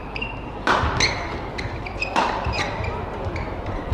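Badminton rackets striking the shuttlecock in a rally: two sharp hits about a second and a half apart, between smaller taps. Short high squeaks of players' shoes on the court mat come in between.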